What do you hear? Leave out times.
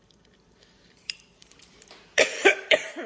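A person coughing.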